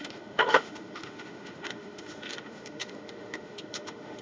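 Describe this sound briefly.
Allen (hex) key clicking against the steel bolts and aluminium spindle mount as they are tightened down: faint, scattered light metallic ticks.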